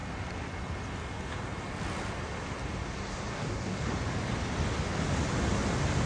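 Ocean surf breaking: a continuous rush of waves that swells louder over the last few seconds.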